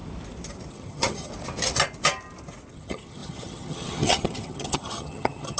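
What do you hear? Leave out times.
Irregular clinks and knocks of hard objects being handled, well over a dozen, some with a brief metallic ring.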